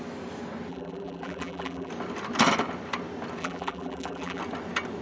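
Canon inkjet printer running its internal mechanism during a processing cycle: a steady motor hum with scattered clicks, and one louder knock about two and a half seconds in.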